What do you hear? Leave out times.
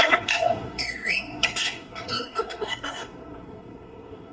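Pet parakeet calling: a run of shrill squawks and chattering chirps.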